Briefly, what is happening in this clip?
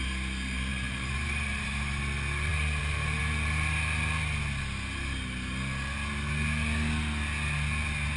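Side-by-side off-road buggy's engine, heard from the cab while driving over rough ground, its revs rising and falling.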